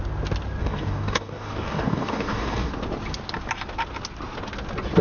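Handling noise from fitting a car stereo's wiring: small plastic clicks, taps and rustling as a wiring adapter plug and cable are worked against the back of an aftermarket head unit.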